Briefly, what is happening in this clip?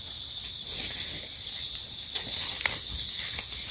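A steady, high-pitched insect chorus drones throughout. Over it come scattered soft clicks and rustles of dry leaf litter as a small knife cuts a mushroom stem at the base and the mushroom is pulled free.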